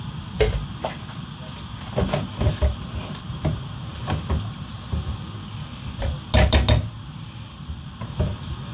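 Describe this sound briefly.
Serving spoon clicking and knocking against a plastic food container and a non-stick pot as stew is scooped out. The knocks come irregularly.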